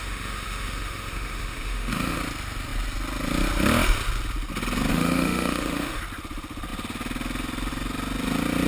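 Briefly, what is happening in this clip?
Dirt bike engine running under the rider, revving up and easing off several times as it climbs a muddy trail.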